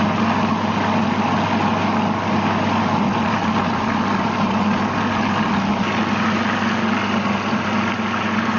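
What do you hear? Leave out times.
Food processor motor running steadily, its blade churning ground hazelnuts into nut butter.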